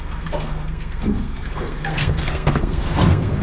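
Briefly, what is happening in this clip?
Water sloshing and splashing around a small boat, over a steady low hum, with brief muffled voices.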